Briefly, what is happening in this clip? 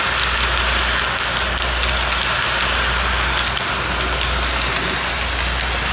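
Model train running on its track: the wheels rolling with many light, irregular clicks over the rail joints, over a steady low hum.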